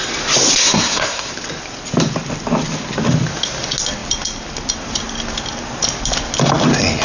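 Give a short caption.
Handling noises at a rubbish bin of plastic bottles, bags and paper: scattered small clicks, knocks and crinkling.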